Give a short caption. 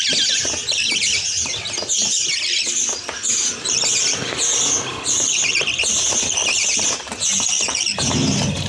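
Budgerigars, mostly young chicks, chirping over and over in a fast run of short high calls.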